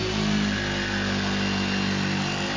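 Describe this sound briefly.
Corded jigsaw cutting through a birch plywood panel, its motor running steadily with the blade rasping through the wood.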